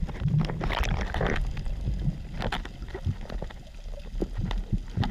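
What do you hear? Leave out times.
Underwater sound picked up through an action camera's waterproof housing.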